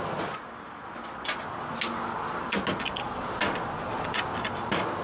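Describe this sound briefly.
The charred metal motor assembly of a burnt-out Kenwood Chef A701 mixer being picked up and turned over on a workbench: a run of irregular knocks, clicks and clatters of metal parts against the bench.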